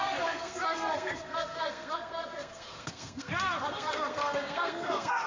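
Voices talking and calling out, with sharp thuds of kickboxing strikes landing; the clearest thud comes about three seconds in.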